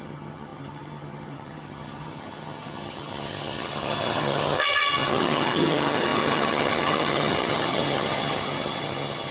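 A road vehicle passes close by: its noise swells, it gives a quick double toot of its horn about halfway through, then it fades away.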